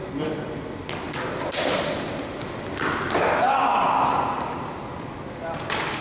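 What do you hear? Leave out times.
Sparring swords, a longsword and a basket-hilted broadsword, striking each other in a series of sharp clicks and knocks in a large hall.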